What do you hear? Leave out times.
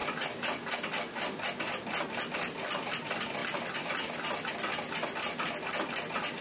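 Mechanical clock ticking steadily and faintly, in an even, quick rhythm.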